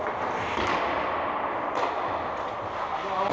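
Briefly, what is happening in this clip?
Ice rink ambience.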